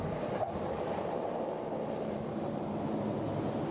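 Steady cabin drone of a Cessna 208B Grand Caravan's Pratt & Whitney PT6A turboprop and propeller, heard from inside the cabin as the aircraft rolls along the runway.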